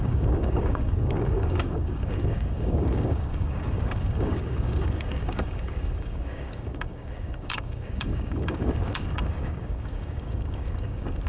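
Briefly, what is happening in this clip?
Mountain bike rolling fast down a dirt singletrack: tyre noise on the dirt and wind buffeting the microphone.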